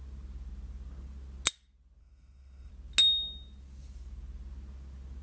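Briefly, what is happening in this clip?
Gold S.T. Dupont lighter lid worked by hand.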